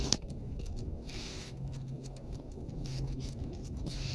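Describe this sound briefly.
Kittens eating off a piece of cardboard: scattered small crunches and scrapes, over a low steady hum.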